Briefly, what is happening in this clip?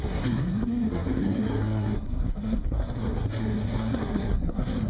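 Jet ski engine running at speed, with wind buffeting the microphone and water spray off the hull.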